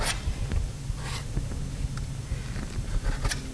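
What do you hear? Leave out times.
Bondo body filler being pressed and scraped onto a steel door with a hand spreader.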